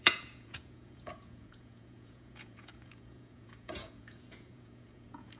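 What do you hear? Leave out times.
Plastic serving spoon knocking against a glass baking dish and a skillet while meat sauce is spooned onto lasagna noodles: scattered sharp knocks and clinks, a few of them loud, over a faint steady hum.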